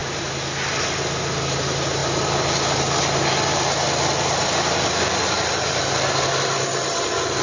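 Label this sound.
freight train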